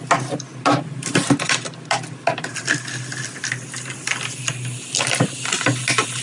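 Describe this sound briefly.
Clicks, taps and crackling of a plastic effervescent-tablet tube and a cut-off plastic bottle being handled as a tablet is dropped into the bottle.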